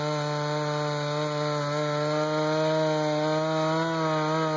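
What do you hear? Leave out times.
Jonsered 2091 two-stroke chainsaw (about 93 cc) in a chainsaw mini mill, running at high revs under load as its low-profile rip chain saws lengthwise through a pine cant.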